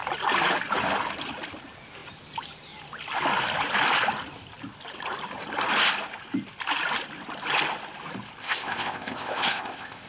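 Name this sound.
paddle splashing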